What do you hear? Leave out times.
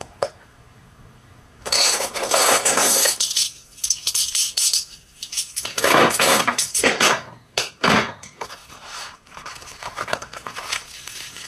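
Stainless steel dinner knives in clear plastic sleeves being handled and laid out on a table: crinkling of the plastic wrap mixed with clinks and taps of the metal knives against each other and the tabletop.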